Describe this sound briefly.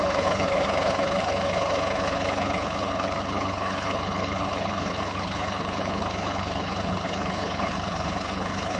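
Swaraj 744 FE tractor's three-cylinder diesel engine running steadily under load as it drives a rotavator through the soil.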